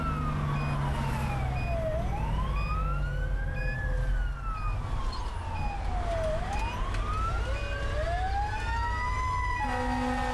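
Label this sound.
fire engine siren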